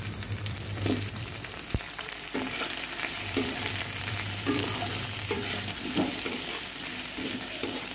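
Red onion wedges frying in hot oil in a steel kadai, sizzling steadily while a metal spatula stirs and scrapes them in repeated strokes.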